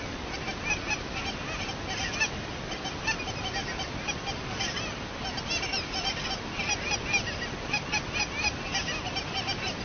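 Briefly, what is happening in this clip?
A flock of geese calling overhead, many short high-pitched yelps and honks overlapping in a continuous chatter.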